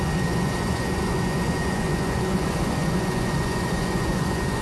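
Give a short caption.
Helicopter engine and rotor noise heard from inside the cabin: a loud, steady drone with a thin, constant high whine over it.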